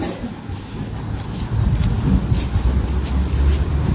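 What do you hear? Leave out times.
Hands rubbing through a Persian kitten's long fur.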